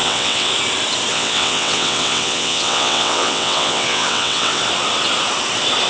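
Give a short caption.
Steady outdoor ambience.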